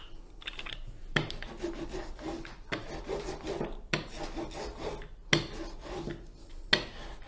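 A diamond painting roller rolled back and forth over the resin drills of the canvas on a wooden table, a rasping rub with a sharper knock about every one and a half seconds. It presses down drills that have popped up.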